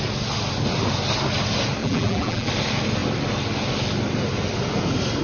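Steady rushing hiss of a fire hose stream spraying water onto a smouldering encampment fire, over a steady low hum.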